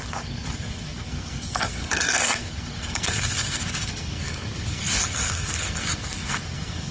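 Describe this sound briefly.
Pointing trowel scraping and pressing wet mortar into the joints between fieldstones.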